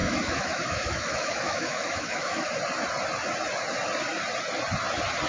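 Ocean surf breaking and washing in over a shallow beach: a steady rushing hiss, with uneven low rumbles of wind on the microphone.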